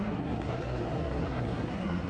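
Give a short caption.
Bajaj Pulsar NS200's single-cylinder engine through its stock exhaust, heard on the move. The engine note steps up and falls back several times as the rider works the throttle.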